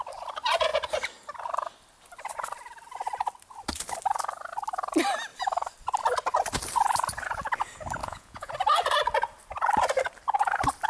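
Young male wild turkeys (jakes) gobbling again and again: about ten short warbling calls, one after another.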